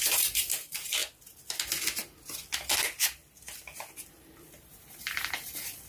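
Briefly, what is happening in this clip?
A small paper sachet of baking powder being handled and opened, with crinkling rustles and short tearing sounds in scattered bursts.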